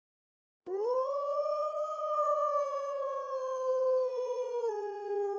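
Large black dog howling: one long howl that starts about a second in, rises quickly, then slowly sinks, dropping a step lower in pitch near the end.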